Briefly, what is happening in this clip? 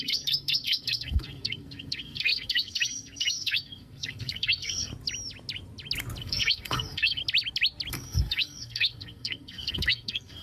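A caged ciblek (prinia) singing persistently.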